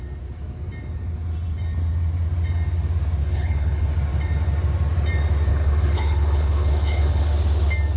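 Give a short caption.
Amtrak passenger train approaching and passing at track speed.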